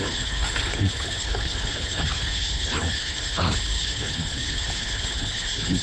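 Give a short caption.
Macaque giving short calls.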